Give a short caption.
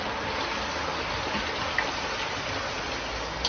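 Fresh-cut potato chips deep-frying in hot oil, a steady dense sizzle.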